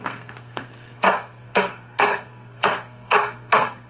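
A television's rotary channel selector clicking through its detents: six sharp clicks about half a second apart, over a steady low hum.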